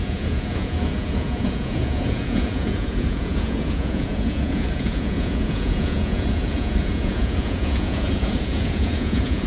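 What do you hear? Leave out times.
Freight cars of a Norfolk Southern manifest train (covered hoppers, boxcars and lumber-loaded centerbeam flatcars) rolling steadily past at close range: the loud, even rumble of steel wheels on the rails.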